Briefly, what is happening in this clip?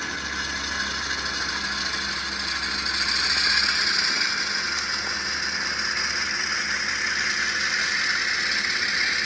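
Diesel locomotive engine sound played by a LokSound Select Micro sound decoder through the small speaker in an N-scale EMD E8B model, running steadily as the locomotive moves at a low speed step.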